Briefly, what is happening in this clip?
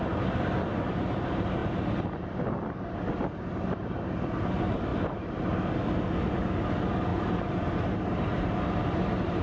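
Steady low rumble of a large offshore supply vessel's diesel engines and propellers as it gets under way, with wind on the microphone.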